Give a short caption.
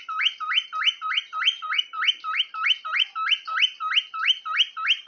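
Cockatiel singing.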